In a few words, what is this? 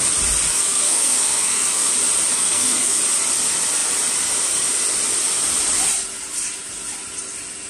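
hair dryer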